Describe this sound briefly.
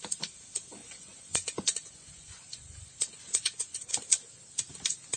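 Cumin seeds crackling in hot coconut oil in a pot.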